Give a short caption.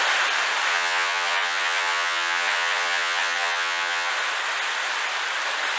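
Water rushing and churning into a sea lock chamber at the foot of the closed gates as the lock levels before opening.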